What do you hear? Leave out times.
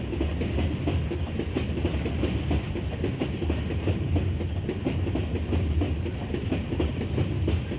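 Empty iron-ore gondola wagons of a freight train rolling past close by: a loud, steady rumble with wheel clatter on the rails.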